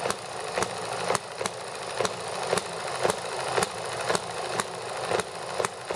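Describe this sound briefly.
Small model gasoline engines running.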